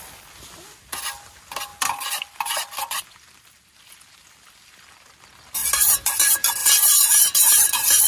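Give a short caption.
Coffee being made in a metal camping pot on a gas stove: a few light taps.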